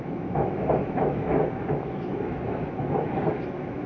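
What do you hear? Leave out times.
London Overground Class 710 electric train heard from inside the carriage while running at speed: a steady rumble, with repeated clusters of clicks and knocks as the wheels cross rail joints and points.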